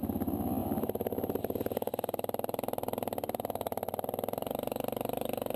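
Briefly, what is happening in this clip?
2009 Honda CRF230L's air-cooled four-stroke single-cylinder engine running under way, heard from the rider's own bike. The engine note climbs a little way in, holds.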